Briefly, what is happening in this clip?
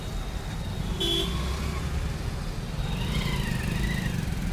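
Busy road traffic: a steady rumble of engines and tyres, with about half a dozen short vehicle horn toots scattered through it.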